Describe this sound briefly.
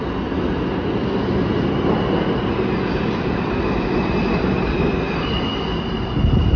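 R160 subway train entering the station and braking to a stop: a rumble of wheels on rail that builds as the cars arrive.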